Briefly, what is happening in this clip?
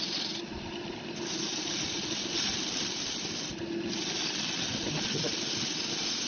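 A tool working a piece of wood spinning on a lathe.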